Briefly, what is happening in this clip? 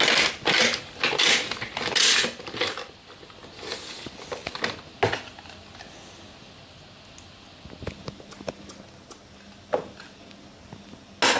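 Plastic toy makeup compact being handled and clicked shut.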